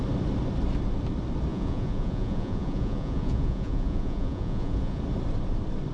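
A van driving on snowy roads, heard from inside the cab: a steady low rumble of tyre and engine noise.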